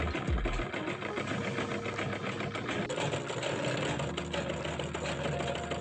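Sewing machine stitching steadily, a rapid, even clatter of the needle and feed as it hems the folded edge of a cotton t-shirt.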